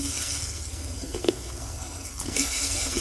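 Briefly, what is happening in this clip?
Sliced onions sizzling as they fry in a steel karahi, stirred with a steel spatula that clicks and scrapes against the pan, with a couple of sharp knocks.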